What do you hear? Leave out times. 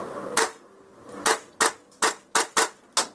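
Airsoft rifle firing single shots as sharp cracks.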